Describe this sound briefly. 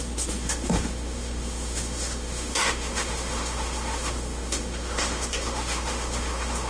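A spoon stirring a pot of baked beans, with a few scattered clinks and knocks of the spoon against the pot.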